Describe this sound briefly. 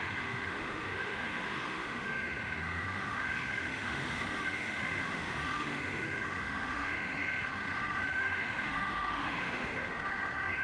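Ambulance two-tone siren alternating high and low.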